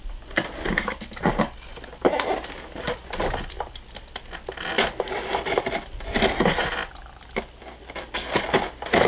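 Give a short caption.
Cardboard box and packing being handled and pried open by hand: irregular rustling, crinkling and scraping with scattered small clicks.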